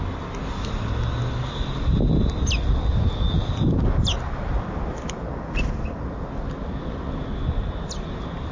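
Outdoor ambience with a steady, distant low engine rumble. A few short, thin, falling bird calls sound about two and a half, four and eight seconds in. Two loud, low bursts come about two and three and a half seconds in.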